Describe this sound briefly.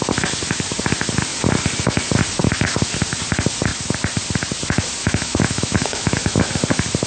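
Fingers tapping on a phone in its case, held right up to the microphone.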